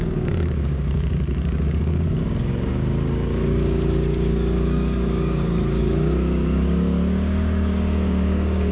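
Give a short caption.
Side-by-side UTV engine running on a dirt trail, heard from inside the cab, its pitch rising and falling slowly with the throttle.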